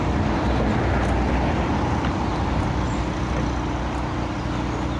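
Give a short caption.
Steady low engine hum throughout, as a heavy wooden lock gate is swung open by hand, with two slow swells of noise as it moves.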